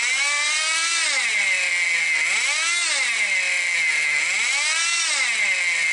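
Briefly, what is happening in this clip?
Tamiya TGX radio-controlled car's small nitro (glow) engine running and being revved in repeated throttle blips.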